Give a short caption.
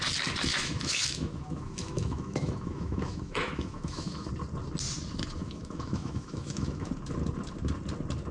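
Whisking a béchamel in a small saucepan: a metal whisk scraping and rattling against the pan in bursts.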